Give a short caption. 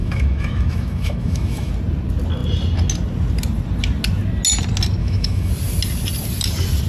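Socket ratchet clicking as a nut is worked off a stud, with a few sharper metal clinks, over a steady low hum.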